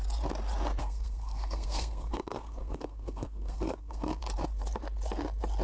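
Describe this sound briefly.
Freezer frost being chewed close to the microphone: a dense, continuous run of crisp, crunchy bites.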